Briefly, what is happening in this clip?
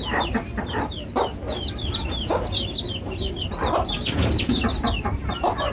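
A flock of chicks peeping constantly, a dense stream of high, short cheeps, with adult chickens clucking and many short sharp clicks among them.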